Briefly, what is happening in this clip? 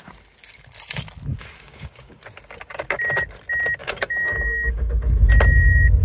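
Keys jangling and rattling at the ignition of a 2003 Toyota Matrix XRS, with a high beep sounding on and off.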